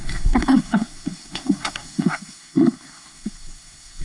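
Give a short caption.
A plastic bucket being handled and turned over: a string of short knocks and clunks, with small clicks of hardware, as the wooden block is taken back off the eye bolt.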